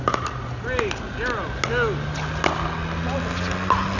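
Pickleball rally: sharp pocks of paddles hitting the hollow plastic ball, about half a dozen spread over a few seconds, the loudest two near the end. A few brief squeaks come between the hits.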